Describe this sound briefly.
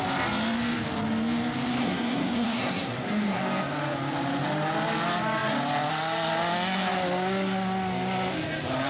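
Autocross race car engines at full race revs on a dirt track, the pitch climbing and dropping again and again with throttle and gear changes, several cars overlapping at different pitches.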